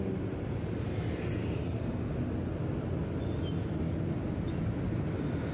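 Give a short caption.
Steady city traffic on a rain-wet road: cars, motorbikes and buses running past.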